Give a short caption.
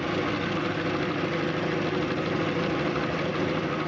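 1957 Kiekhaefer Mercury Mark 75 straight-six two-stroke outboard running steadily under way.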